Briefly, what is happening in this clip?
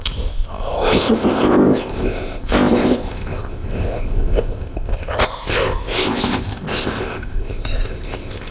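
Close-miked eating of wide noodles: metal spoon and chopsticks clicking and scraping in a stone-glaze bowl, with wet chewing.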